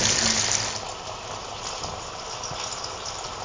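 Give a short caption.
Flour-dredged carp pieces sizzling as they fry in hot oil in a pan.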